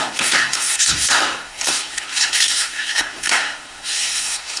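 A deck of tarot cards being shuffled by hand: a quick, uneven run of card snaps and slides, dying down to a soft rustle near the end.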